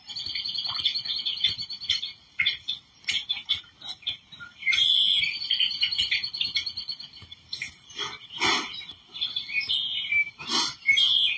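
Recorded birdsong from a bird video playing through a TV's speakers: high trills a couple of times, with scattered chirps and calls between.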